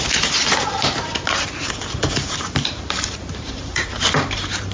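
Dollar bills rustling softly and flicking as they are handled and tucked into a cash envelope, with a few light ticks and scrapes spread through.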